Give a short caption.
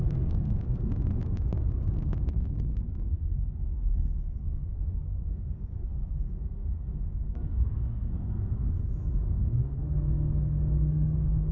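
A car driving, with engine and road rumble heard from inside the cabin.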